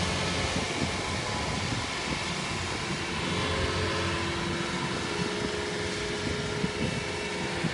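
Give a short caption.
Engine of a tracked rice combine harvester running steadily.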